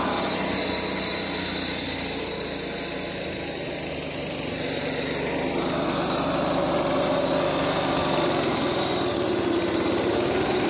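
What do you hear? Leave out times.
Diesel walk-behind concrete saw (MCD-216V) running steadily, its blade cutting a wet concrete slab: a continuous engine drone mixed with the grinding of the blade in the concrete.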